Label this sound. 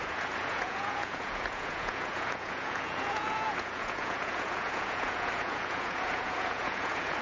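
audience applause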